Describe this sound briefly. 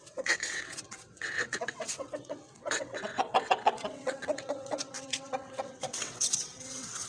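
Aseel roosters clucking, with many sharp taps scattered through, typical of beaks pecking at the floor.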